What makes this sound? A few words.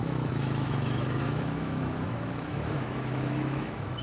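vehicle engine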